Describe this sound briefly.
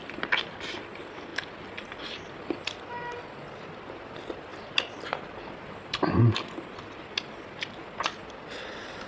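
A person eating rice and pork close to the microphone.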